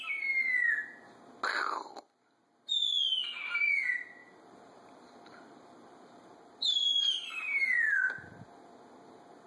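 Timneh African grey parrot whistling three falling notes, each sliding down for about a second and a half, with a short sharp call about two seconds in.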